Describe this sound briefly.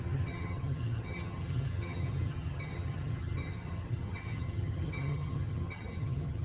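Capitol Corridor passenger train pulling into a station, cab car first, with a low rumble that slowly fades as it slows to a stop. Over the rumble.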